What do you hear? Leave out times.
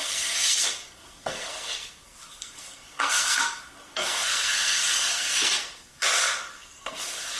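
Steel drywall taping knife scraping joint compound over a paper-taped butt joint and against the mud pan, screeding off the excess.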